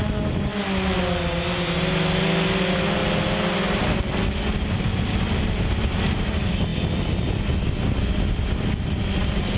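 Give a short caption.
DJI Phantom quadcopter's motors and propellers droning up close, over a rush of air. The pitch shifts down and up several times as the motor speeds change in flight.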